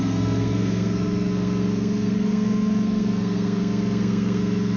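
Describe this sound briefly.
Twin-turbo 376 cu in LS V8 running on a chassis dyno.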